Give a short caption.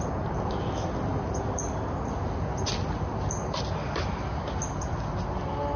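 Insects trilling steadily at a high pitch, with scattered small knocks and scrapes as soil and gravel around a newly set shrub are worked by hand.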